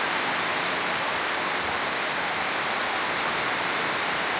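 Steady rain, an even hiss that does not change.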